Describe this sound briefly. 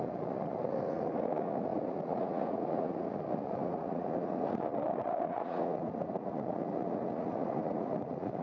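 Steady wind rush buffeting the microphone of a motorcycle riding at speed, with engine and road noise blended underneath.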